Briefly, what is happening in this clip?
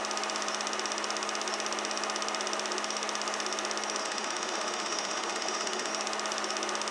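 Film projector running steadily, a constant mechanical hum with a fixed drone, as heard on a transfer of old silent home movies.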